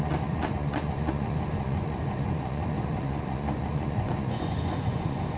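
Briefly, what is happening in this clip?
Cummins ISL9 diesel of a NABI 40-SFW transit bus running steadily, heard from inside the cabin.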